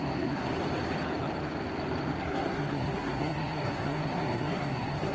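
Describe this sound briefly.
Maxxi Bimo 102 combine harvester with its corn header, its engine and harvesting machinery running steadily under load as it cuts standing corn, with a faint steady high whine over the drone.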